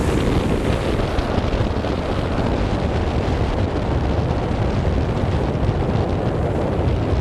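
Wind buffeting the camera microphone on a boat under way: a steady, loud rumbling noise.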